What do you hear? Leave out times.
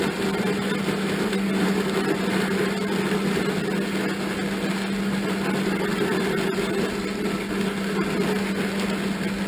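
A small electric motor running steadily.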